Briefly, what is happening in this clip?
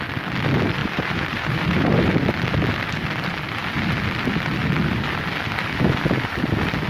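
Steady rain falling, a constant dense hiss.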